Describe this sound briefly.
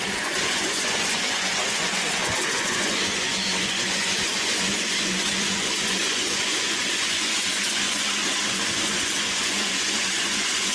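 Miniature electric locomotive and ride-on cars running along the track: a steady noisy rumble of the train in motion with a steady low hum underneath.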